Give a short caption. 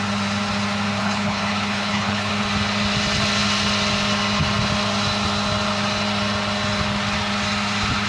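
An engine running steadily at a constant pitch.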